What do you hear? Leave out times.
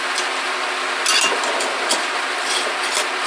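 Kitchen things being handled and set down on a wooden table: a measuring cup and a glass sugar jar.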